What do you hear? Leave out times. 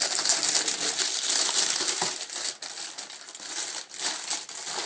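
Clear plastic wrapping around a wireless router crinkling and rustling as it is handled, with a few sharp clicks and knocks.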